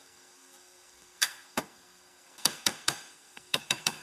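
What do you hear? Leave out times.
Hand tools at work.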